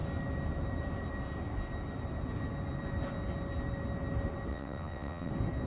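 Soko electric train (a Stadler KISS multiple unit) standing at the platform, giving a steady electrical hum with a high, even whine over a low rumble.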